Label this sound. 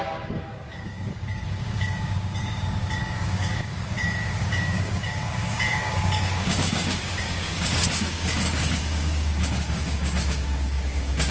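freight train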